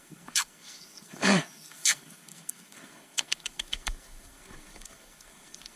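Footsteps on rocky, stony ground with loose stones clicking and knocking: one louder knock about a second in and a quick run of small clicks near the middle.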